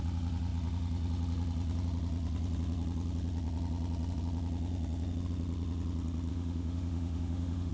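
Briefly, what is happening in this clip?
Gaerte 166-cubic-inch four-cylinder mechanical methanol-injected midget racing engine idling steadily.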